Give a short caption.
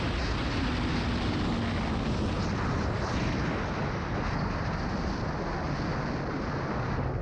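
Motorcycle riding at speed: heavy wind rush over the microphone with the engine running underneath.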